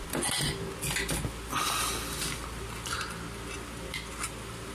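Small clicks and taps as copper desoldering braid and a soldering iron tip are worked onto a circuit board's pins, over a steady fan hum. The sound cuts off abruptly just before the end.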